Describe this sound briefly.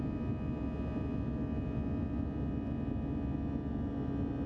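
Steady cabin drone of an Airbus A319 airliner climbing after takeoff, heard from inside the cabin: a low rush of jet engines and airflow with a few steady whining tones over it.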